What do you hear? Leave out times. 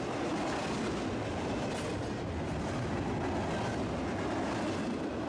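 Freight train of double-stacked container well cars rolling past at speed: a continuous rumble with wheels clicking over rail joints.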